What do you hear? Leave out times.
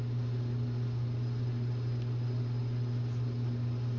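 A steady low background hum with a fainter, higher steady tone above it, unchanging throughout.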